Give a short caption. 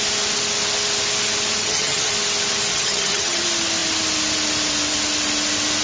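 Steady hiss of a light aircraft's intercom and headset audio feed while taxiing.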